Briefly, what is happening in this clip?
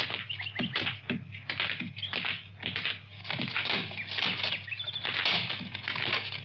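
Horse hooves and boot footsteps on hard-packed ground.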